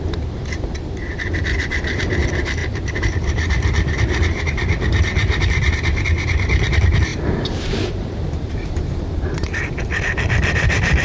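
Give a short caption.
Small hook sharpener drawn quickly back and forth over a fishing lure's treble hook points, sharpening them.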